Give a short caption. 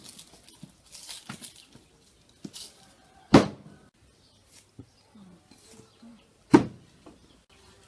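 Raw chicken being chopped with a cleaver on a wooden cutting board: irregular heavy chops, a few of them much louder than the rest.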